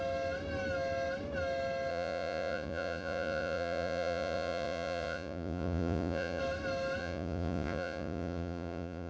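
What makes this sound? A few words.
locomotive horn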